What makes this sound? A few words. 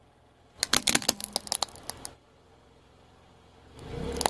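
plastic toy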